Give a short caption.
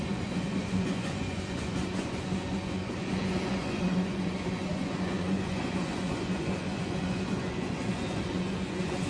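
Empty covered grain hopper cars of a long freight train rolling steadily past, steel wheels clattering over the rails with a constant low drone.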